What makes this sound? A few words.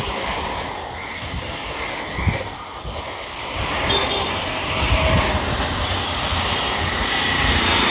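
vehicle horn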